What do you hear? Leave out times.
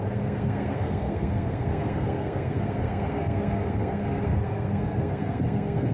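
A steady low engine hum with wind buffeting the microphone.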